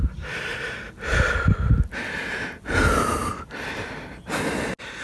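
A cyclist breathing hard and fast while riding, in and out about once a second, with a few low thumps of breath or wind hitting the microphone.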